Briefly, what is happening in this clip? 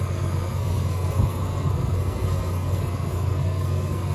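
Hitachi EX200 hydraulic excavator's diesel engine running steadily under working load as the machine digs and swings.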